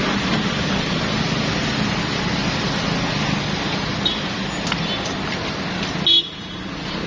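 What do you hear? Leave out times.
Steady engine drone of nearby road traffic.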